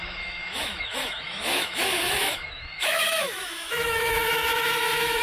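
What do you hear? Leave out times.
HGLRC Sector 5 V2 FPV quadcopter's brushless motors whining: a few short throttle blips that rise and fall in pitch.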